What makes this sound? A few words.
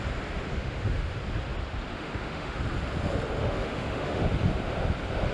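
ocean surf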